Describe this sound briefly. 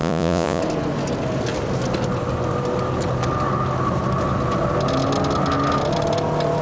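Peugeot 206 RC's 2.0-litre four-cylinder engine at full load on track, heard from inside the cabin.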